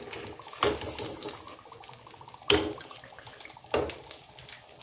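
Hot oil sizzling in a kadhai as deep-fried samosas are lifted out with a perforated metal skimmer, with about four sharp knocks about a second or so apart.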